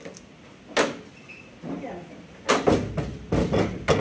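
Knocks and clatter of a knife and a wooden board being put down on a steel work table: one sharp knock about a second in, then a cluster of louder knocks near the end.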